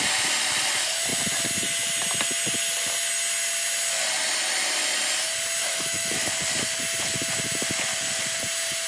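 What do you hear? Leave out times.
Drill press motor running steadily as a bit bores a cluster of holes into a softwood block to hollow out a recess for a nut, its pitch sagging slightly each time the bit bites.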